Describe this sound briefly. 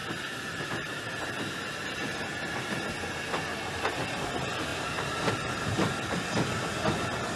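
Steam tank locomotive No. 3 Twizell (built 1891 by Robert Stephenson & Co.) with a steady hiss of steam.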